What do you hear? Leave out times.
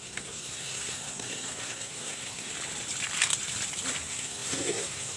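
Chickens clucking faintly, a few short calls over a steady high hiss, with a few brief rustles.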